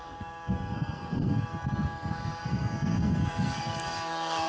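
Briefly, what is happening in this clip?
Radio-controlled model aeroplane's motor and propeller whining steadily, growing louder as it approaches, with wind gusting on the microphone.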